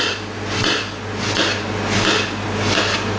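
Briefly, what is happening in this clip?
Kitchen knife slicing a peeled apple on a stainless steel worktop.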